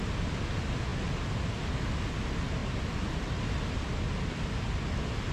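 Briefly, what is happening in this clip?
Mountain river flowing over low rapids: a steady rushing of water.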